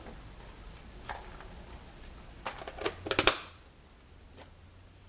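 A few light clicks and taps, then a quick run of sharp clicks about three and a half seconds in, from things being handled on a wooden workbench. After the clicks the steady background hiss drops noticeably.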